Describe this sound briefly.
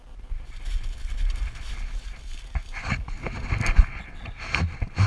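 Jostling and rubbing of a GoPro strapped to a running dog's back, with the dog's paws crunching through dry fallen leaves and a low wind rumble on the microphone.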